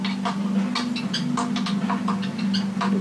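A scattering of faint, irregular small clicks and ticks over a steady low hum.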